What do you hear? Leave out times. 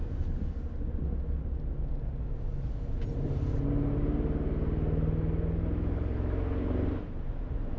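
Ford Mustang's engine running as the car drives a winding road, heard from inside the cabin, its revs rising and falling through the bends.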